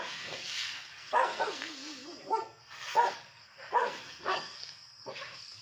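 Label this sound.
dog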